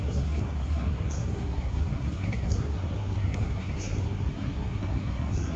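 Small birds chirping, about five short high chirps spaced a second or so apart, with a few fainter lower notes, over a steady low rumble.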